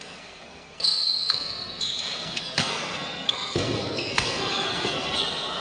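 Badminton doubles rally: a string of sharp racket hits on the shuttlecock, one every second or so, starting about half a second in, with shoe squeaks on the court floor. About three and a half seconds in, a jump smash is followed by a thud.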